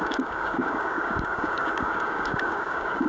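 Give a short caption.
Underwater ambience recorded beneath the surface: a steady hiss with irregular low knocks and faint scattered clicks.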